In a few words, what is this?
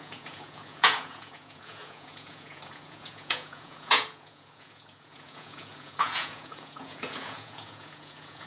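spoon and pan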